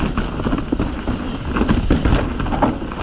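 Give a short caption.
Mountain bike riding down a rough dirt trail: constant rolling tyre and rumble noise, with sharp knocks and rattles as the bike hits rocks and bumps.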